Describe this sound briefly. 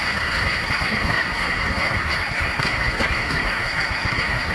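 A 1/10-scale Axial Deadbolt RC crawler's electric motor and gear drivetrain whining as it drives.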